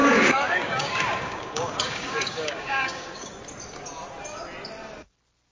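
A basketball bouncing on a hardwood gym floor amid faint voices in the gym, growing fainter and cutting to silence near the end.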